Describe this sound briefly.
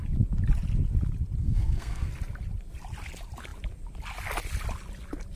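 Water splashing and sloshing as a person wades through shallow, weedy water, with irregular splashes over a low rumble.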